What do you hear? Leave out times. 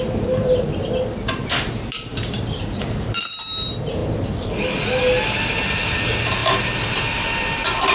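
Wrench clicking and clinking against steel as nuts are run down on SR20DET exhaust manifold studs to seat them.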